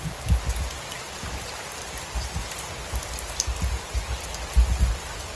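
Steady rain falling on forest leaves and foliage, with fine scattered drop ticks. A few low rumbling thuds stand out, the loudest about four and a half seconds in.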